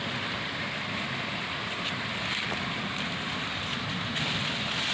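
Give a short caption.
Hand pruning shears snipping branches while leaves and twigs rustle, over a steady rushing noise; a few sharp snips stand out.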